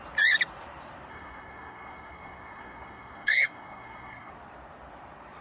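Cockatiel giving two short, loud whistled calls about three seconds apart, followed by a faint chirp.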